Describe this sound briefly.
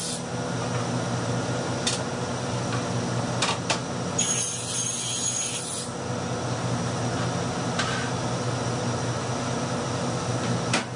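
Table saw running steadily, cutting through wood panels in four short stretches.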